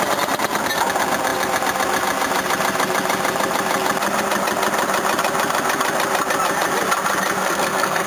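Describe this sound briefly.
Vintage crawler tractor's engine running with a fast, even pulsing beat as the tractor drives over grass.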